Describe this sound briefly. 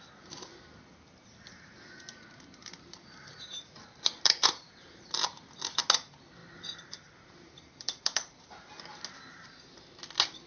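A metal pick scraping and clicking in a motorcycle exhaust port as an old exhaust gasket is dug out: irregular sharp metallic clicks and short scrapes, coming in small clusters with quieter gaps between.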